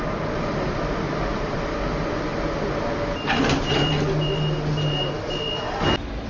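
Metro train carriage rumbling and humming steadily. About halfway in, a knock and a run of short high door-warning beeps, about two a second, sound as the sliding doors operate. The sound cuts off suddenly near the end.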